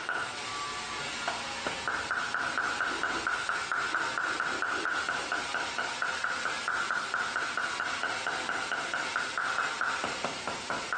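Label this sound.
cleaver chopping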